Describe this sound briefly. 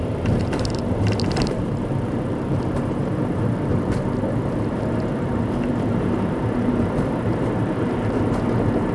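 Steady engine and tyre noise of a car driving, heard from inside the cabin.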